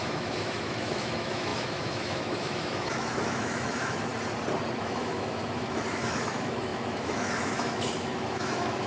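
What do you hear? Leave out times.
Large engine lathe running, turning a big steel shaft, a steady mechanical drone with a couple of sharp clicks.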